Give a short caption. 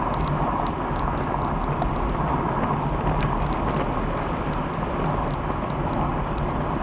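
Car interior noise while driving.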